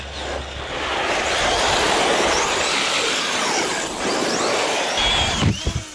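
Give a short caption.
Brushless electric motor of a 1/7-scale Arrma Fireteam RC truck whining up and down in pitch with the throttle, over heavy tyre and wind noise from an onboard camera. The sound breaks off abruptly a few times between cut-together runs.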